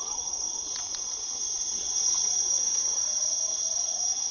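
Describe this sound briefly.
Steady high-pitched drone of insects, unbroken throughout.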